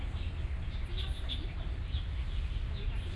Yangpu Park, Yangpu District - Birds sound
Sitting under a tree, Birds singing, Binaural recording, Zoom H6+ Soundman OKM II